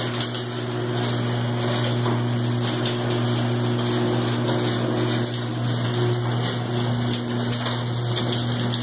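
Overhead garage door opener running as it raises a sectional garage door: a steady electric-motor hum over the noise of the moving door.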